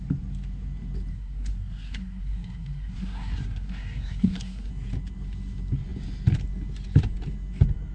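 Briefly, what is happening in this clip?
A steady low hum runs throughout.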